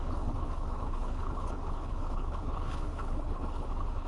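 Irisbus Citelis 12 city bus's rear-mounted engine idling steadily, an even low rumble.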